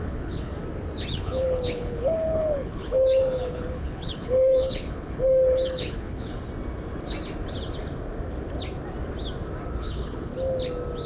210325 Mourning Dove, calls, urban busy world, roof, 77mel 10am
Morning Dove coos, urban, Toronto. Roof mounted CS-10EM mics.